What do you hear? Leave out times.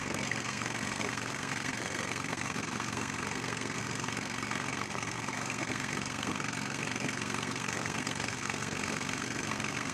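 Harley-Davidson Sportster 883's air-cooled V-twin engine running steadily at cruising speed on the road, with road and wind noise.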